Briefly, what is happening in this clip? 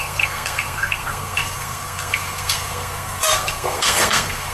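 Brewed coffee dripping from a paper-filter pour-over dripper into a glass server: faint, irregular drops. There are a few louder sharp clicks.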